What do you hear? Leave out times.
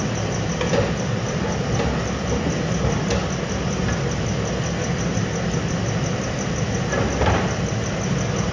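A steady low mechanical hum, with a handful of sharp clinks and knocks of a metal serving spoon against a cooking pot and serving plate.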